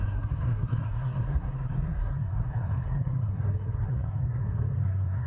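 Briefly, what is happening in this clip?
Race truck's engine heard from inside its stripped, roll-caged cab while lapping an oval, running loud and steady, with its pitch shifting a few times as the throttle changes.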